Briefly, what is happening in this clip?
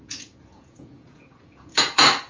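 Metal spoon and fork clinking and scraping against a plate while eating: a few short clinks.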